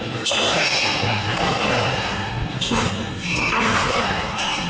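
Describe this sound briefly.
A squash rally: the ball struck by racquets and hitting the court walls in repeated sharp knocks, with many short squeaks of players' shoes on the wooden court floor.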